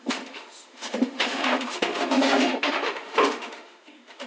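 Scattered light knocks, bumps and shuffling of a person moving about and leaning on the panels of a small fiberglass compartment.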